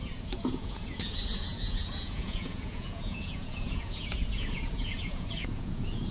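Birds chirping in short, quick calls over a low steady rumble, with a few light knocks of a wooden spatula against a metal pan as milk is stirred.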